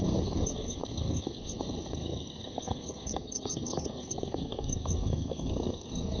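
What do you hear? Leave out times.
A flock of red-browed finches feeding: many short, high-pitched contact calls throughout, with frequent brief wing flutters and pecking and rustling in seed husks. A steady high buzz runs underneath.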